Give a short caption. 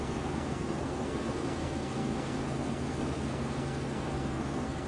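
Robinson R44 helicopter in cruise flight, heard from inside the cabin: the steady drone of its six-cylinder Lycoming piston engine and the deep hum of the rotor.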